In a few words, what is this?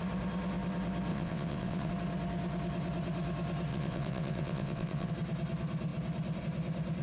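locomotive engine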